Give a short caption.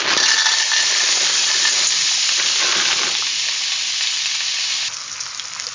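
Fat sizzling in a non-stick frying pan.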